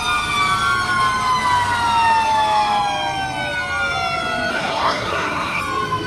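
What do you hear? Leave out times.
Fire truck sirens: long siren tones sliding slowly down in pitch.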